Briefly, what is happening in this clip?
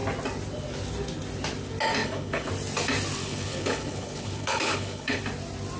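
A spatula and a knife scrape and tap against a flat pan as an egg omelette is turned and shaped, with a light sizzle of frying underneath. There are about seven sharp knocks or scrapes.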